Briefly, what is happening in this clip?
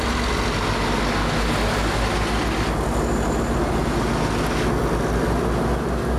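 Heavy loaded diesel trucks grinding uphill one after another, engines working hard with a deep, steady rumble, and one dump truck passing close by.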